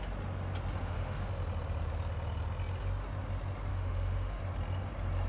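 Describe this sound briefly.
Diesel engine of heavy earthmoving machinery running steadily, with a deep low rumble underneath.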